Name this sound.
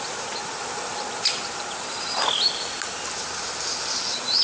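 bird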